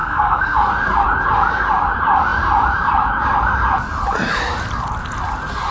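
Emergency vehicle siren in fast yelp mode: a rapid rise-and-fall wail repeating three to four times a second, a little weaker in the second half. Low wind rumble underneath, and a brief rustle about two-thirds of the way through.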